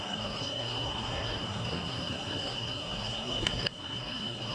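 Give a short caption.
Night insects, crickets, chirring steadily: a continuous high trill with a faster pulsing chirp above it, over a low steady background hiss. A few sharp clicks break in now and then.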